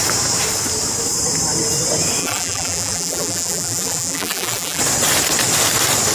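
Steady high-pitched drone of insects, with a few short clicks or knocks a little over three and a half seconds in.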